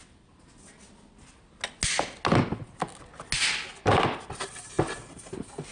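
Pine board knocked and scraped against the drill press table as it is freed from the hole saw and lifted. The irregular knocks and scrapes begin about one and a half seconds in, with no motor running.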